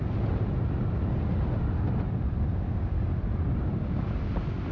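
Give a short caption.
Steady wind rush buffeting a helmet-mounted microphone while riding a small automatic scooter at speed, with the scooter's engine running underneath.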